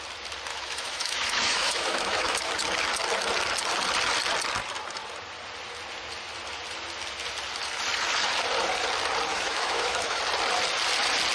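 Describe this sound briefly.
Motorised Lego trains running on plastic Lego track: the small electric motors and wheels make a whirring clatter that grows loud each time a train runs close by, several times over.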